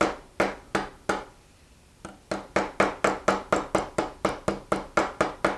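Hammer striking a 1/8-inch rod laid on a sheet-copper leaf over a grooved wooden block, pressing a vein groove into the leaf. A few blows, a short pause about one and a half seconds in, then steady blows at about three to four a second.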